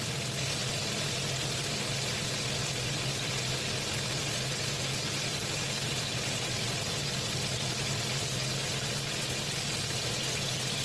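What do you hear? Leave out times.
Breaded fish pieces deep-frying in a pan of hot oil.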